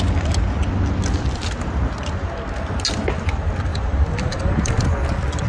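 Wind rushing over the microphone and low rumble from a Veteran Sherman electric unicycle riding on asphalt. A faint electric-motor whine rises slightly about three and a half seconds in and then holds steady. Scattered sharp clicks come through, the loudest a little over two and a half seconds in.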